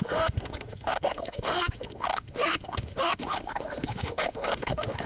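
Domestic hens clucking and grumbling close up: a quick, irregular string of short, low calls.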